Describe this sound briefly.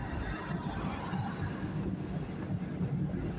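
Steady cabin noise of a car driving on a rain-wet highway: a low engine and road drone, with tyres running on wet tarmac.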